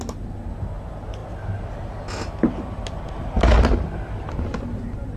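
A laptop being handled: a few light plastic clicks, then one louder knock about three and a half seconds in.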